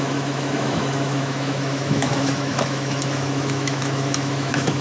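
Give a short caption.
A steady low mechanical hum, as from a fan or similar appliance.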